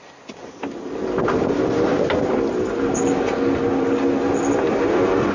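The converted VW Beetle's DC electric drive motor humming steadily as the car reverses, with a few sharp clicks and knocks from the car. The sound begins about half a second in.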